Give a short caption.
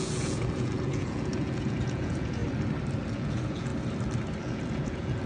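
Chicken and broccoli in oyster sauce simmering in a skillet.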